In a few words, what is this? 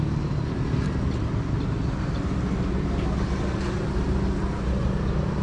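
road traffic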